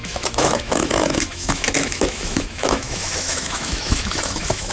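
Box cutter slitting the packing tape on a cardboard shipping box, a run of irregular scrapes and sharp clicks, followed by the cardboard flaps being pulled open and the contents handled.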